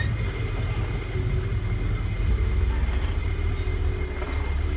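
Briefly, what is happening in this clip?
Rock buggy's engine running at low revs while crawling over sandstone ledges, the low rumble swelling and easing as the throttle is worked.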